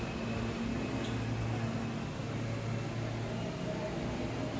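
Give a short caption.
New York City subway train pulling into the station and slowing to a stop alongside the platform, a steady low rumble throughout.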